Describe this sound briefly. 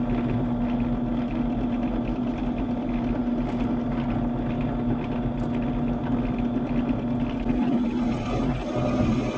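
Electric power tool running steadily while working steel for a motor mount.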